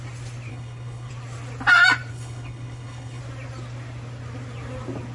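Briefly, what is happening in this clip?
Chickens calling.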